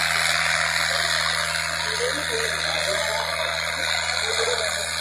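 HMT tractor's diesel engine running hard under heavy load as it drags a harrow, heard as a steady low drone under a loud, even rushing noise.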